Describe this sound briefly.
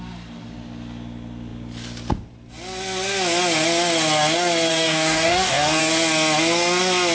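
Chainsaw cutting through a tree trunk, its engine pitch rising and falling as the chain loads and frees in the wood.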